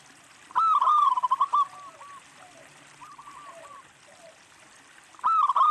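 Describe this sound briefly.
Zebra dove (perkutut) singing.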